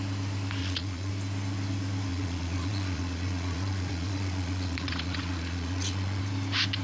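A steady low mechanical hum, with a few faint short squelches and clicks as a half lemon is squeezed by hand into a steel mixer jar of coriander leaves; the sharpest click comes near the end.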